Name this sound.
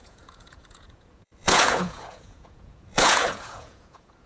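shotgun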